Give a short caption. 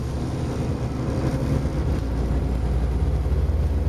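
Volvo Olympian double-decker bus's diesel engine and automatic gearbox heard from inside the bus while it drives.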